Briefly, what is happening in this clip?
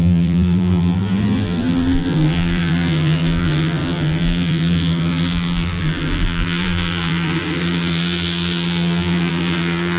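Super Stock pulling tractor's turbocharged diesel engine at full throttle, hauling a weight-transfer sled.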